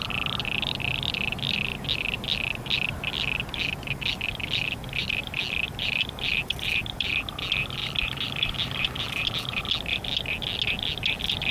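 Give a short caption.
Frog calling at the pond's edge.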